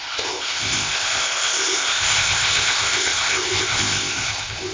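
Tolsen corded jigsaw running with no load, its blade stroking in the air with the orbital action on: a steady hiss over a low motor hum.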